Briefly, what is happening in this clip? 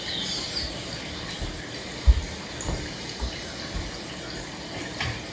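Freshly cleaned wall-mounted air conditioner running on heating: a steady airflow hiss with a faint hum.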